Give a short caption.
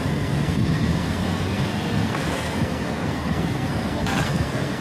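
Steady, rushing road traffic noise.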